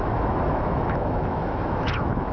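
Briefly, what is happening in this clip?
A curtain waterfall pouring close by: a loud, steady roar of falling water.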